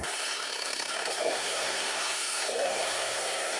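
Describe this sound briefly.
Petrol chainsaw held in a log-cutting stand, cross-cutting logs one after another.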